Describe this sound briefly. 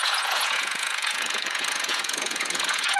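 Bicycle freewheel ratcheting in a rapid, even run of fine ticks as the wheel coasts.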